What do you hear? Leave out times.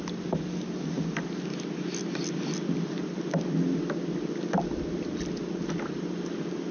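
Small water movements against a plastic kayak hull under a steady muffled drone, with scattered sharp clicks and taps at irregular intervals.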